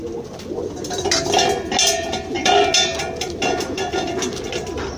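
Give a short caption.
Domestic pigeons cooing over and over, low and soft, in a wire-mesh coop.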